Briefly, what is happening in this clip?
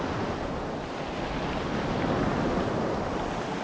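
Small sea waves washing and breaking around the shallows.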